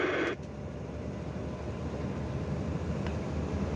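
Semi-trailer truck's engine and road noise heard from inside the cab while driving at speed: a steady low rumble that slowly grows louder. A burst of hiss from the CB radio cuts off about half a second in.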